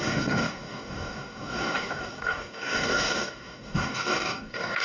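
Handling noises as a large parrot toy of chunky wooden blocks on a metal chain is fetched and lifted: rustling and light knocks, with one sharper knock just before the end.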